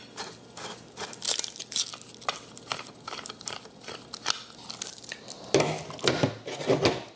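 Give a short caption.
Metal caster being screwed by hand into the bottom of a chrome steel shelving pole: a run of small metallic clicks and scrapes.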